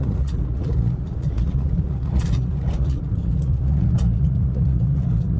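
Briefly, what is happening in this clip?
Car engine and road noise heard from inside a moving car.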